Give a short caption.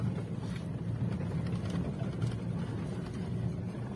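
Inside the cabin of a Toyota Hilux Revo pickup driving slowly over a rutted dirt track: a steady low engine and road rumble.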